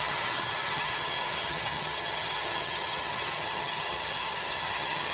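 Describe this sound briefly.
Eurocopter EC135 helicopter's turbine engines running steadily on the ground.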